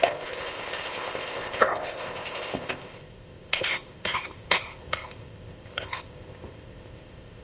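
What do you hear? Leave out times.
Canned food tipped into a hot pot on an electric hotplate, sizzling.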